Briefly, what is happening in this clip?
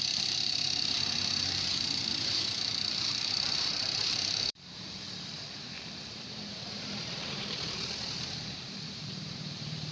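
Honda GX four-stroke backpack string trimmers running at cutting speed, the nylon line whining through the grass over the engines' hum.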